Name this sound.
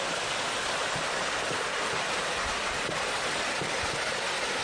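creek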